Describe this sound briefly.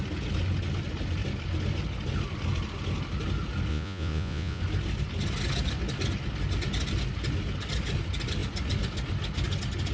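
Radial engines of a 1928 Ford Tri-Motor running just after a cold start.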